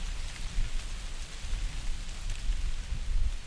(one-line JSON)
{"title": "Portugal - Poplar leaves in the wind", "date": "2017-08-22 17:00:00", "description": "Poplar leaves in the wind", "latitude": "38.57", "longitude": "-8.12", "altitude": "331", "timezone": "Europe/Lisbon"}